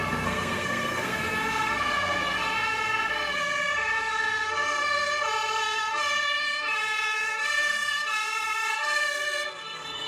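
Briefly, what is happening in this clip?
Fire brigade vehicles pass one after another, engines running and tyres hissing on the wet road.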